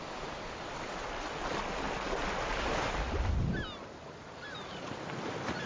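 Ocean surf washing in with wind, swelling and easing, with a few short high chirps in the second half.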